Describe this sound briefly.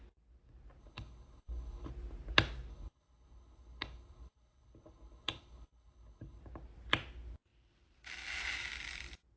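Diamond painting pen pressing resin drills onto the adhesive canvas.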